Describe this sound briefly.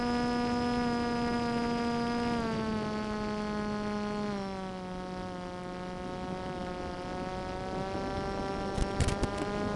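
Steady whine of the flying wing's brushless outrunner motor and propeller, carried over the 5.8 GHz video link's audio, dropping in pitch in steps as the throttle is eased back.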